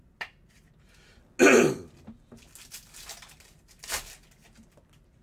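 A light click, then a single loud cough about one and a half seconds in, followed by the crinkle and tearing of a trading-card pack wrapper being opened, sharpest a little past the middle.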